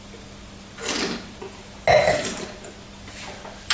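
A sip of red wine slurped in with air from a stemmed wine glass, a brief hissing draw about a second in. About two seconds in comes a sudden, louder sound that fades over a second, and a short click comes just before the end.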